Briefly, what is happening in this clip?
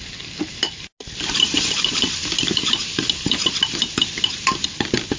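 Cumin seeds sizzling in hot ghee in a kadai.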